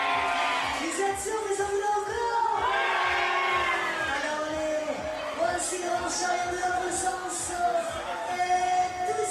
St-Omer (Pas-de-Calais)
Ducasse - fête foraine
ambiance - extrait 2 - fin d'après-midi
Fostex FR2 + AudioTechnica BP425